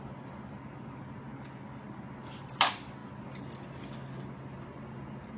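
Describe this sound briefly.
Light metallic clinks and jingles from a Pomsky puppy's collar and leash clip as it moves about carrying a toy.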